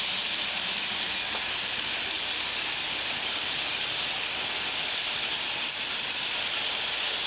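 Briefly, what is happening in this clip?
Bachmann HO-scale model passenger train running along its track on a wooden shelf: a steady rolling hiss and whir of the wheels and motor.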